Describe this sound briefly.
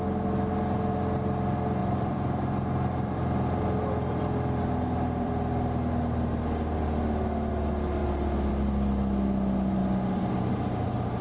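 Piper Cherokee's engine and propeller heard from inside the cockpit during the landing.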